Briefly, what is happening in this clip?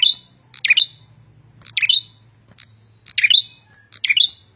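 Caged prenjak songbird calling vigorously.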